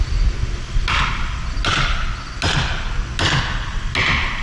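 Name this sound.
hammer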